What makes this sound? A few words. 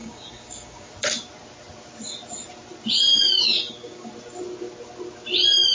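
bird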